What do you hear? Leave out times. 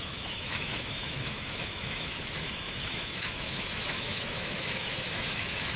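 A steady, high-pitched drone of forest insects.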